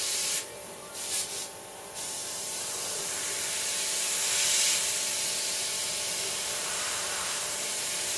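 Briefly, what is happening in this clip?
Airbrush spraying paint.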